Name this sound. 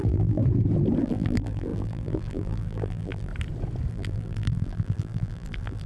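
underwater water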